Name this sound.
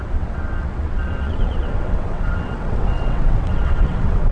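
jet airliner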